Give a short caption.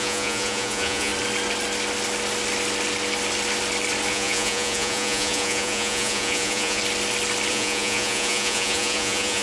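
Steady mechanical hum with a few constant tones, under the even hiss and faint crackle of onions frying in a pan on the hob.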